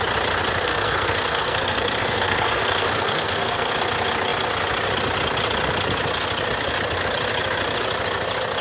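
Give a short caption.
A 2005 Volvo VN heavy truck's diesel engine idling steadily with the hood open.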